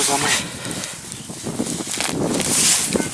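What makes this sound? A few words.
pinpointer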